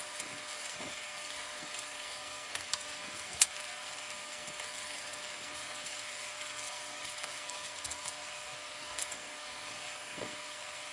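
Steady room hum with a few faint high tones, broken by several sharp clicks, the loudest about three and a half seconds in.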